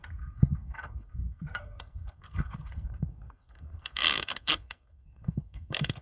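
Plastic ratchet strap and clamps of a Peruzzo Pure Instinct tow-bar bike rack being fastened by hand: a run of clicks and rattles, with two louder scraping pulls of the strap about four and five and a half seconds in.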